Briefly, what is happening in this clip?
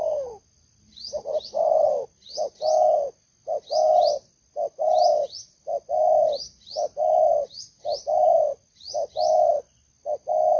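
Spotted doves cooing.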